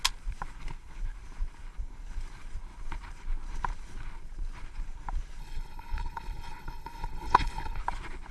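Skis running over snow on a descent, heard through a body-worn action camera, with a steady wind rumble on the microphone and scattered clicks and knocks that are loudest near the end.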